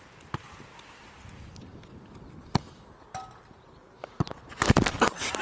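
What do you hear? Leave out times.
Football being kicked on artificial turf.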